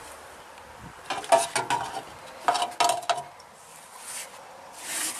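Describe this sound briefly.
Paintbrush strokes spreading wood impregnant over wooden boards: repeated swishing rubs.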